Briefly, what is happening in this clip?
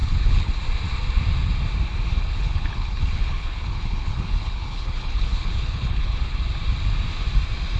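Wind buffeting the camera microphone over the steady rolling roar of longboard wheels on asphalt during a fast downhill run.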